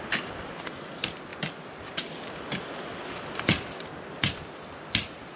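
Footsteps crunching on dry bamboo leaf litter: sharp crackles at a walking pace over a steady background hiss.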